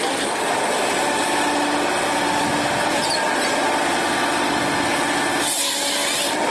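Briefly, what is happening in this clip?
Forestry harvester working: its engine and hydraulics run steadily while the harvester head feeds and bucks logs.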